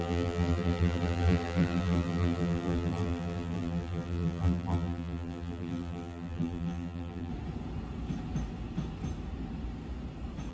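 Taiwan Railway EMU900 electric multiple unit pulling out of the station and running away down the line. Its motor whine and wheel rumble fade steadily as it recedes.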